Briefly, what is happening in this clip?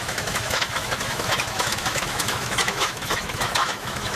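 Vintage tractor engine running steadily at low speed as the tractor drives on big square metal frame wheels. Many irregular sharp metallic clanks and clicks from the wheel frames run over the engine note.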